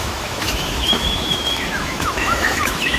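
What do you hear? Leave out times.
Forest birds chirping and calling, with whistled chirps and three short fast trills of rapidly repeated notes spread through.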